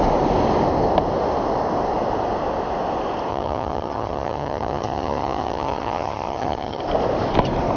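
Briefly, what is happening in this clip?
Ocean surf washing and breaking around a wading angler.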